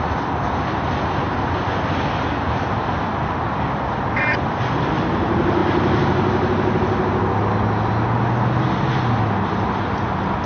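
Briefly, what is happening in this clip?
Steady rumble of a freight train rolling away mixed with road-traffic noise.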